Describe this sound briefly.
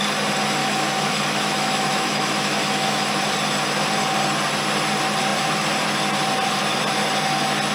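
A homemade lathe running steadily while a boring bar cuts the bore of a sleeve: an even motor and drive hum with a constant whine that holds unchanged throughout.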